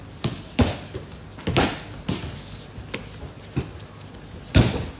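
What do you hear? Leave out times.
Aikido breakfalls on tatami mats: about ten irregularly spaced thuds and slaps as thrown partners land, several pairs throwing at once.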